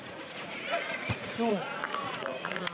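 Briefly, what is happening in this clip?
Players shouting and calling to each other across an outdoor football pitch.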